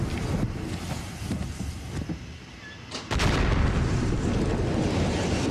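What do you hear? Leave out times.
Steam explosion: a buried pressure vessel of superheated water blows its lid at about 7.5 bar, and the water flashes instantly to steam.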